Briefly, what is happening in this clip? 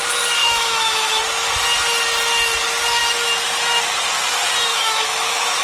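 Electric die grinder with a coarse flame-shaped carbide burr carving wood.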